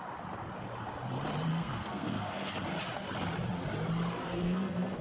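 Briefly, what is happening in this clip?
Short-wheelbase Mitsubishi Pajero SUV driving past on a dirt track, its engine revving up and down several times.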